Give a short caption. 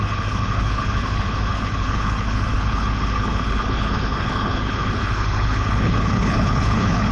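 Cessna 152's Lycoming O-235 four-cylinder engine and propeller running steadily in flight, with airflow noise, on the approach to landing.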